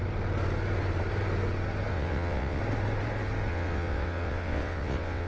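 BMW F 850 GS parallel-twin engine pulling steadily at low speed under load, carrying rider and passenger up a steep dirt track, with a steady low drone and no change in revs.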